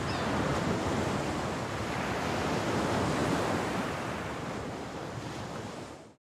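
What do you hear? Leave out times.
Sea waves washing onto a beach.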